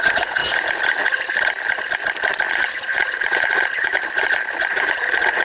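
Bachin Draw pen plotter's stepper motors running as it draws, a steady whine under fast, irregular clicking.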